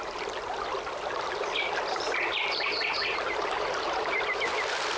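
Natural outdoor ambience: a steady rush of flowing water, with groups of short, high chirps joining in from about two seconds in.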